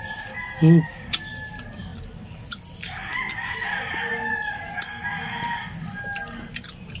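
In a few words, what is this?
rooster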